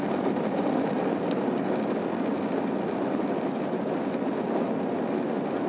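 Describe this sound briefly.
Inside the cabin of an Airbus A321-211 during the takeoff roll: the CFM56 engines at takeoff thrust make a loud, steady rushing roar, along with the rumble of the wheels on the runway.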